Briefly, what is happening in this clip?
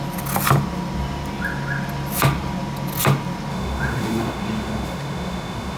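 Chef's knife cutting through a peeled potato and knocking on a wooden chopping board.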